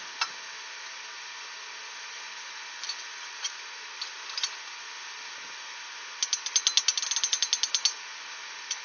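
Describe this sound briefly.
Hand-tool work on a steel frame.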